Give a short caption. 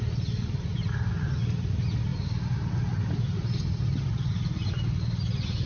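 Birds chirping in the background over a steady low hum.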